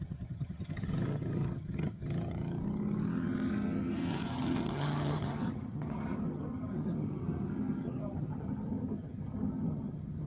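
Yamaha Sniper MX 135's single-cylinder four-stroke engine running close by, then pulling away with its pitch climbing steadily as it revs up. The rising note breaks off about five and a half seconds in, and the engine runs on at a steadier, lower pitch.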